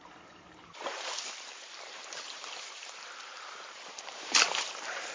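Shallow taiga stream running and splashing around a knee-deep wader, the water sound starting suddenly about half a second in. A single sharp hit about four and a half seconds in is the loudest sound.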